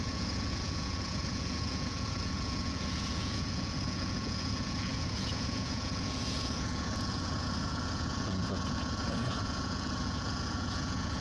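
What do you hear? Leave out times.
Car engine idling steadily, heard from inside the cabin, with a thin steady whine over it.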